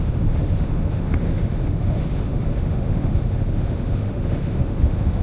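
A small boat's engine running steadily under way, a continuous low rumble, with wind buffeting the microphone.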